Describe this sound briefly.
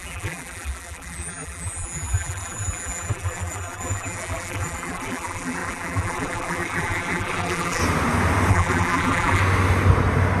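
A car driving past on the street.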